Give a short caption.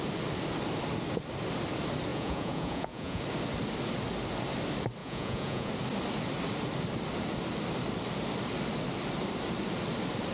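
The Horseshoe Falls roaring, a loud, steady rush of falling water, with wind on the microphone.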